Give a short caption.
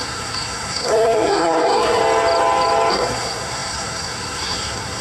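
Approaching Norfolk Southern diesel locomotive's multi-chime air horn sounding the grade-crossing signal: two long blasts, one short.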